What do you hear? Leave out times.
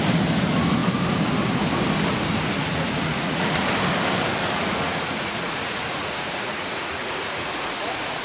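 Steady rush of water from fountain jets spraying into the lake beneath a Vekoma suspended looping coaster.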